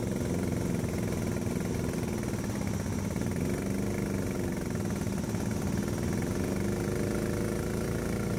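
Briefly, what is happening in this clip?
Lawn tractor's small engine running under load in deep mud, its pitch rising and falling several times as the throttle is worked.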